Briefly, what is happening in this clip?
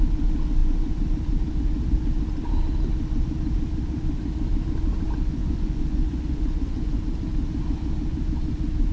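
Small boat's outboard motor running steadily at trolling speed: an even, low rumble with a steady hum over it.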